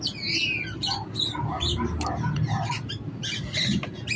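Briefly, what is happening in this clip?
Birds chirping and squawking in the background, with a few sharp clicks mixed in.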